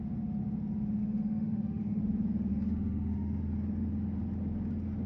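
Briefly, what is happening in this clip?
Engine and tyre drone of a moving car heard from inside the cabin.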